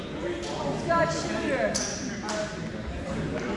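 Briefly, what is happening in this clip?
Basketball game in an echoing gym: the ball bouncing on the court floor with scattered thuds, under the voices of players and spectators.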